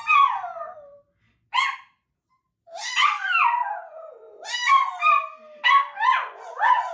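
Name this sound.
dog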